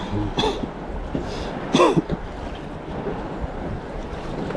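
Steady wind noise on the microphone, with a person clearing their throat about two seconds in and a shorter, similar sound just after the start.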